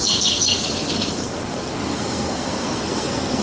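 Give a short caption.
Countryside daytime ambience.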